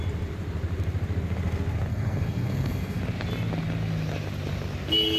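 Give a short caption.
A motor vehicle's engine running at low revs as traffic drives through a flooded street.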